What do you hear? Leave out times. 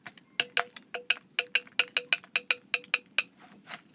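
A large knife chopping into a green bamboo pole at a node.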